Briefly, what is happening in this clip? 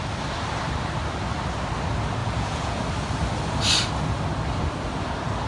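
Wind rumbling on the microphone over the steady wash of breaking surf.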